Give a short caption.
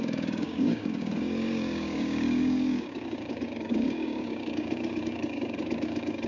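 Dirt bike engine running as the bike is ridden along a rocky single-track trail, its note rising and falling with the throttle.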